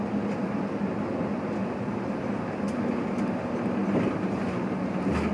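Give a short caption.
Steady engine drone and road noise inside a Daewoo bus cruising on an expressway, with a few faint whining tones.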